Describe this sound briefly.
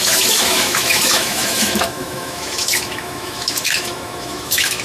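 Water running and splashing in a stainless steel sink as urad dal is washed in a glass bowl: the lentils are swished by hand and the cloudy rinse water is poured off into the sink. The water comes in several long stretches with quieter gaps and a few sharp knocks between them.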